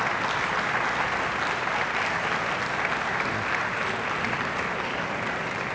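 Large arena crowd applauding, a steady patter of many hands clapping that slowly thins toward the end.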